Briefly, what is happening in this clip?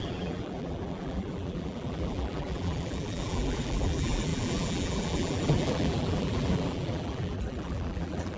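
Ocean surf surging and breaking against breakwall rocks, with wind buffeting the microphone.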